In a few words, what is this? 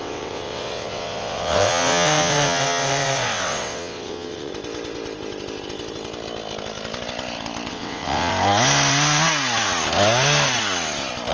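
chainsaw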